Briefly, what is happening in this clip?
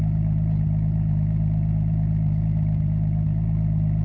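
Toyota Supra's 2JZ-GTE turbocharged inline-six idling steadily, heard close at the exhaust with a deep, even drone.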